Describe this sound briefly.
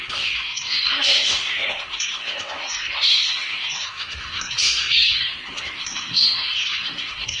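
Small caged pet birds chirping.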